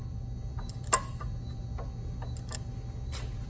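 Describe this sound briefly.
Scattered sharp metallic clicks and clinks.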